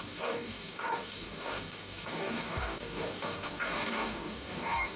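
Diced onion, green sweet pepper and garlic sizzling in a cast-iron skillet, with a wooden spoon scraping and stirring them through the pan. One sharp click, the loudest sound, comes about three seconds in.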